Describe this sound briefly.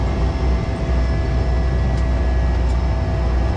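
Cessna 208B Caravan's Pratt & Whitney PT6A turboprop and propeller droning steadily in flight. A deep hum with thin whining tones above it that slowly drift up and down in pitch.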